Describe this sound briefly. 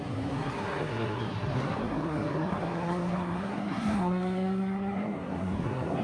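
A line of sports cars driving past one after another, their engine notes rising and falling as each car approaches and passes, with bursts of revving.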